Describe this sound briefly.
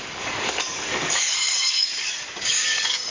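Railroad cars rolling past close by, their steel wheels squealing and clattering over the rail joints.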